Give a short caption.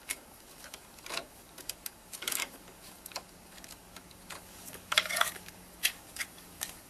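Plastic wire connectors and cables being handled and pushed into a plastic connector junction box: scattered light clicks and rattles.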